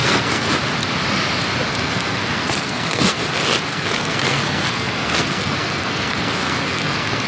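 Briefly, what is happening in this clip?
Campfire crackling: irregular sharp pops and snaps over a steady hiss.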